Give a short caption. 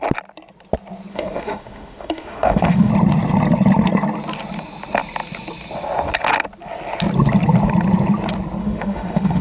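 Scuba diver breathing through a regulator underwater.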